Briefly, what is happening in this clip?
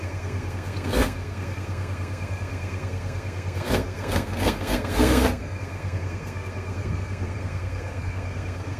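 Juki industrial sewing machine's motor humming steadily.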